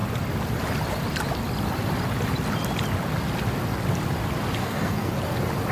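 Wind buffeting the microphone in a steady low rumble, with a few faint ticks and small sounds scattered through it.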